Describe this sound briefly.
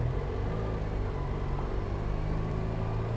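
Yamaha XJ6 Diversion F motorcycle's inline-four engine running at low revs while riding slowly, its pitch rising and falling a little, with road and wind noise.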